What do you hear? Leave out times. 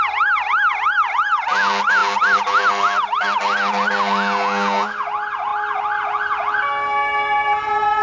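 Fire engine sirens sounding.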